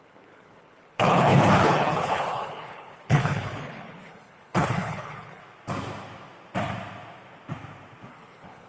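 A volleyball bouncing on a hard indoor court floor: one loud first bounce, then several more that come quicker and quieter as it settles. Each bounce rings out in a long echo through the large metal-roofed hall.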